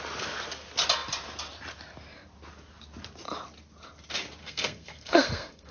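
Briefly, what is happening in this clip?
Fabric rustling, with a few light crackles and knocks as curtains are handled.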